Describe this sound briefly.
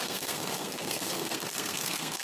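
Plastic bags and foam wrapping sheets crinkling and rustling as they are handled and pulled out of a packing box, with several sharp, louder crackles.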